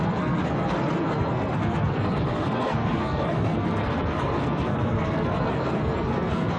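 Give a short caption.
Ship's anchor chain running out uncontrolled over the windlass, a loud continuous clattering rattle.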